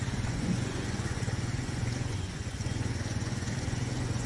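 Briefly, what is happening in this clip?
A small vehicle engine running steadily, a constant low drone throughout.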